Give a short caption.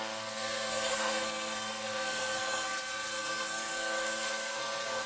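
Ryobi electric pressure washer running steadily, its motor and pump giving a held whine under the hiss of the water jet striking the driveway.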